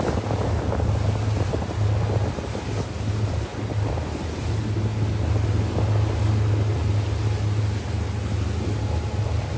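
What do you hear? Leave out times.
Small motorboat under way: its engine's steady low hum under water rushing and splashing past the hull, with wind buffeting the microphone throughout.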